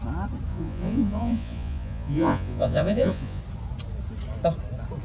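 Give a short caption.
Insects calling in one steady, high-pitched drone.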